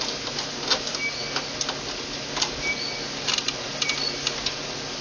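Scattered small metallic clicks and ticks of a screwdriver and wires being worked at the terminals of a metal breaker panel, over a steady low hum.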